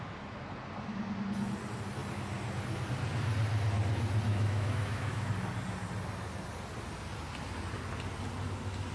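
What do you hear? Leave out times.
Aerosol spray paint can hissing as orange paint is sprayed onto a clear Lexan RC car body.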